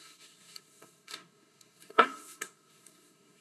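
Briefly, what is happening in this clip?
A paper instruction booklet rustling and sliding under a hand on a cloth, with a few light clicks.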